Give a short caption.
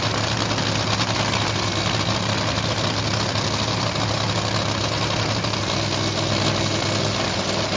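Supercharged nitro drag-racing engines.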